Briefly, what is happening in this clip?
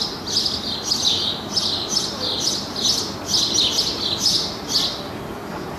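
Birds chirping: many short, quick chirps repeated in clusters.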